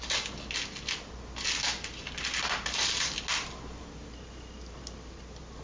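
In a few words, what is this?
handling noise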